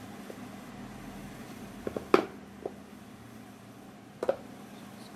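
Cardboard iPhone XR box being handled as its lid is worked off. A few sharp knocks and taps of the box come a little over two seconds in, the loudest of them there, then another pair about four and a half seconds in, over a steady low hum.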